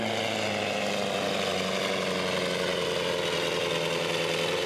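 Turbo-diesel engine of a sport-class pulling truck running flat out under heavy load as it drags the weight sled. The note holds steady, with its pitch sagging slowly as the pull goes on.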